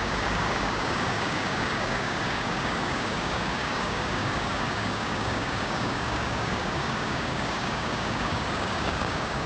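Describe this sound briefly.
Steady outdoor rushing noise by a road.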